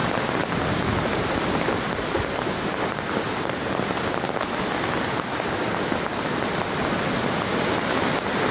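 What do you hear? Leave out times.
Hurricane Sandy's wind blowing through a stand of trees, with rain falling, as a steady rushing noise that swells a little with the gusts.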